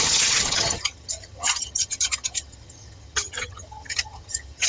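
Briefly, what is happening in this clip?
Plastic instant-noodle packets crinkling and rustling in hand.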